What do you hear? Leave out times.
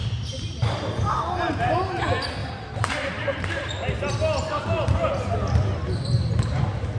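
A basketball dribbling and bouncing on a hardwood gym floor during a game, with players' indistinct shouts and calls across the large gymnasium.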